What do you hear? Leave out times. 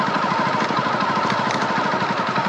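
Hero Splendor motorcycle's single-cylinder four-stroke engine running while the bike is ridden, with road and wind noise, heard close up from a camera on the leg guard.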